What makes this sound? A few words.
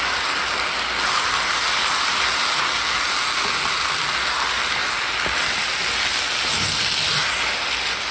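stir-frying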